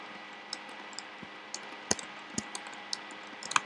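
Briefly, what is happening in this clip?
Typing on a computer keyboard.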